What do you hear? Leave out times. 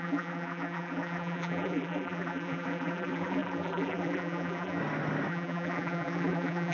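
John Deere 200LC excavator's diesel engine running at a steady idle.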